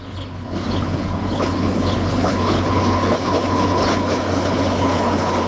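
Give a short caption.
VIA Rail passenger train led by an F40PH-2 diesel locomotive running past close by, a steady low engine hum under the noise of the coaches' wheels clicking and rumbling on the rails.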